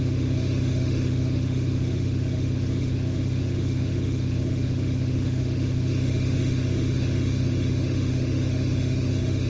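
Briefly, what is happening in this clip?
Tige wakesurf boat's inboard engine running steadily at a constant wakesurf cruising speed of about 10 mph, pulling a surfer while loaded with ballast. It is a loud, even drone with no change in pitch.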